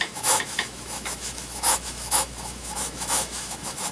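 Graphite pencil sketching on paper: faint, short scratchy strokes, several in a row.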